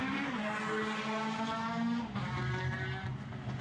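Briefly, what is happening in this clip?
Small petrol engine of a ride-on vehicle under way, its pitch climbing as it speeds up, holding.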